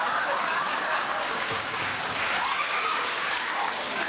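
Audience applauding, a dense patter of many hands clapping, with a few voices calling out over it midway.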